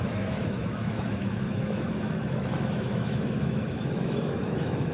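Steady low mechanical hum, unchanging throughout.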